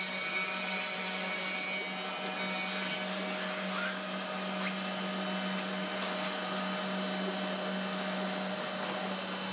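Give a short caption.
CNC router spindle milling a wooden board, with a vacuum hose nozzle sucking up the chips beside the bit: a steady high-pitched drone over a hissing rush.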